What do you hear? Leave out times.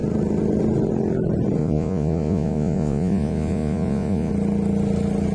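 Motorcycle engine running steadily at cruising speed, heard from the rider's own bike.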